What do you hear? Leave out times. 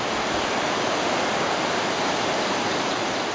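Waterfall rushing.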